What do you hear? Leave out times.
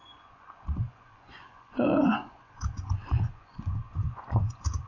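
Computer keyboard being typed on.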